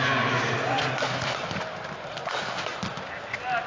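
Badminton rackets striking the shuttlecock during a doubles rally: a sharp hit about a second in, then two more in quick succession near the three-second mark, over steady arena background noise.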